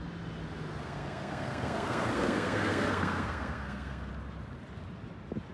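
Two SUVs, a Mahindra Thar diesel and a Hyundai Creta petrol, passing close by at drag-race speed: a rush of tyre and wind noise that swells to a peak about halfway through and then fades as they pull away.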